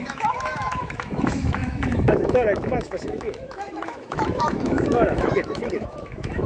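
People talking at close range, with footsteps on the road surface.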